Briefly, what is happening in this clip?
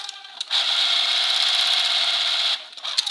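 Dürkopp 578 automatic eyelet buttonhole sewing machine working through its cycles.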